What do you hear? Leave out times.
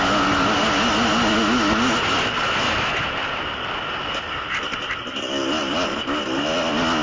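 Off-road motorcycle engine heard from a helmet-mounted camera, revving up and dropping back again and again as the rider accelerates and shifts over the dirt track.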